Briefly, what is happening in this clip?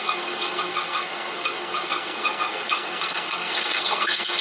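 A hand saw file sharpening the teeth of a 14-tooth-per-inch Henry Disston & Sons No. 7 back saw held in a wooden saw vise.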